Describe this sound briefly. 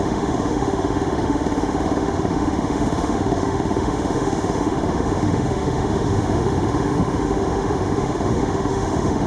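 An engine running steadily at a constant speed, an even drone that does not rise or fall.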